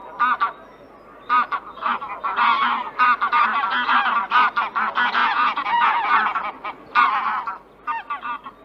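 A flock of flamingos calling: many short, nasal calls overlapping one another, densest through the middle and thinning out near the end.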